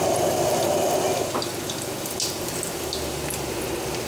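Breadcrumb-coated shrimp just laid into hot oil, frying with a faint sizzle and a few scattered small pops. The sizzle drops a little after about a second and a half.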